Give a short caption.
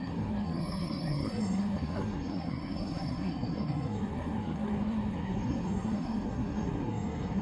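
Interior of a 2011 NABI 40-SFW transit bus with its Cummins ISL9 diesel engine running, a steady low hum.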